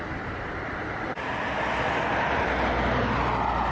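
Road traffic: a car passing close by, its tyre and engine noise swelling louder over the last two seconds.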